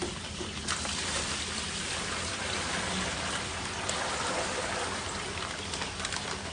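Water pouring out of a large plastic fish-shipping bag into a plastic tub as the bag is emptied, a steady rush starting about half a second in, with a few crackles of the bag.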